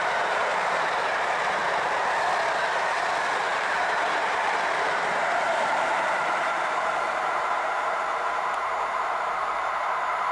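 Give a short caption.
PKP Intercity passenger coaches of a TLK train passing close at speed.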